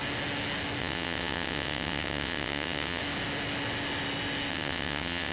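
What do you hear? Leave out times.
Electric motor and propeller of an XK DHC-2 A600 RC plane, heard from a camera on the plane in flight: a loud, steady whine over rushing air noise.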